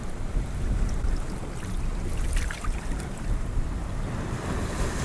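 Sea surf washing over shore rocks, with wind buffeting the microphone and making a heavy low rumble.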